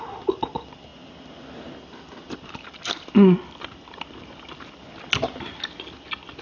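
Close-miked eating sounds: a person biting into and chewing sauced seafood meat, with wet mouth clicks and smacks throughout. A short hummed voice sound comes about three seconds in.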